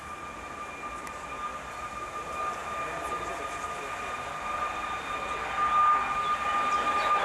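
Boeing 737 MAX 8 jetliner's CFM LEAP-1B turbofan engines running as it rolls along the runway: a steady high whine over a rumble, growing louder toward the end.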